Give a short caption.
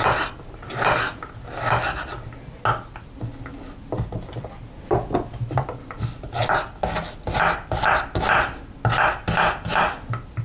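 Kitchen knife chopping carrots on a wooden cutting board.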